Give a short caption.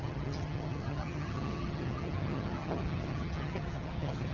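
Roadside street ambience: a steady low rumble of traffic with wind on the microphone, and people talking in the background.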